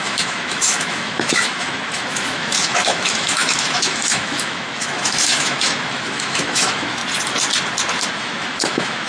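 18-day-old Entlebucher Mountain Dog puppies moving about, making many irregular small clicks and scuffs, with two sharper brief sounds about one and a half seconds in and near the end.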